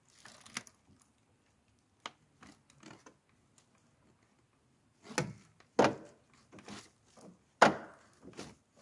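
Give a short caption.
Scattered clicks and knocks of hand tools and car parts being worked on.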